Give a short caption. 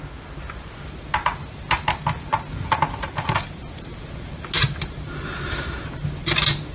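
Small screwdriver clicking and tapping as tiny screws are undone from a circuit board in a plastic projector housing, with irregular light clicks of the screws and parts being handled.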